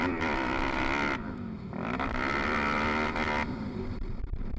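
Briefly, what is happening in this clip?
Pitbike's small single-cylinder four-stroke engine racing hard close to the microphone, its revs climbing and falling again and again through gear changes, with brief lulls off the throttle.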